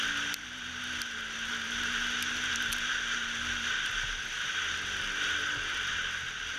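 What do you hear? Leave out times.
Dirt bike engine running while being ridden, the revs rising and falling with the throttle.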